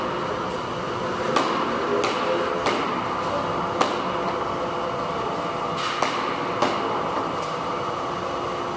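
Machinery in a receipt-paper roll factory running with a steady hum, with sharp clacks and knocks at irregular times, about one to two seconds apart, as the machine puts out finished rolls.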